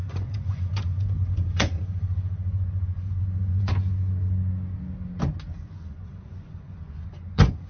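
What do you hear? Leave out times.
Oak cabinet doors and their catches being opened and shut: a string of sharp clicks and knocks.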